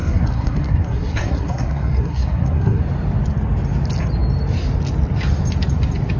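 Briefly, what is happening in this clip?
Dog's collar tags and leash hardware jingling and clicking in short, scattered bursts as the dog moves about sniffing, over a steady low rumble.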